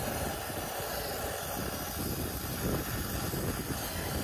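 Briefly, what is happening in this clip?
Brazing torch flame hissing steadily while it heats a copper refrigerant line joint on a heat pump's reversing valve.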